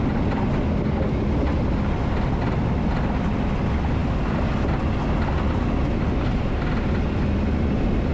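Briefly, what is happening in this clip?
Steady road rumble of a vehicle driving, with tyre and road noise and no change in pace.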